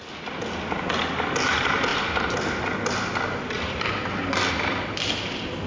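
Hockey pucks being hit with sticks and cracking against the boards: about a dozen irregular sharp knocks that echo through an ice arena, over a steady low hum.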